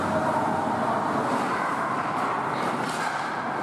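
Steady din of an ice hockey game in an indoor rink: skates scraping the ice and the hum of the arena, with a few faint stick or puck clacks between two and three seconds in.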